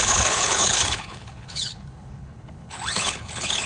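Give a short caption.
Team Orion dDrive 2700kV brushless motor in an RC truck whining under throttle in several short bursts, with the tyres spinning on loose dirt.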